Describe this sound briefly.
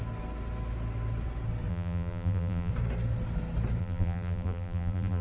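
Hydraulic excavator's diesel engine running steadily.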